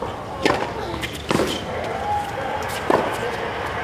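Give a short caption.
Tennis ball struck by rackets during a rally.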